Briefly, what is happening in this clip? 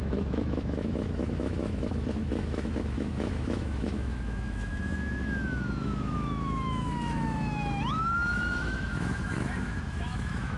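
Can-Am ATV engine running steadily while riding.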